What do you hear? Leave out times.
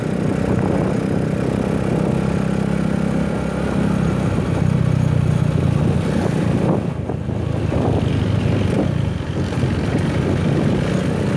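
Rusi 200 motorcycle's engine running under way.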